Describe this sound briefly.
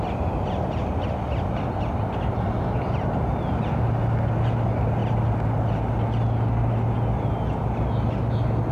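Crows calling outdoors.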